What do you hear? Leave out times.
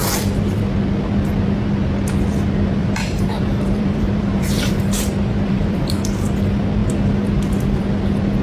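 A person eating close to the microphone: about six short mouth noises of chewing and biting, over a steady background hum and hiss.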